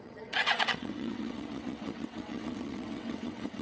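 2003 Suzuki GSX-R1000's inline-four engine, breathing through an aftermarket Two Brothers exhaust, cranks and catches about half a second in with a short sharp clatter. It then settles into a steady idle.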